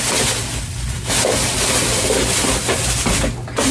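Rustling and crinkling of shopping bags and packaging as purchased items are handled and pulled out.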